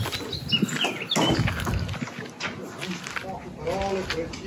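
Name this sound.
goat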